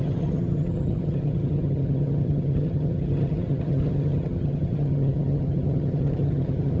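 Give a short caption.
Kenworth W900 semi truck's diesel engine running steadily at highway cruising speed, a constant low drone with road noise, heard from inside the cab.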